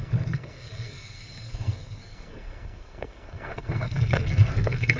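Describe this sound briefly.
A scuba diver breathing through an Oceanic regulator, heard underwater.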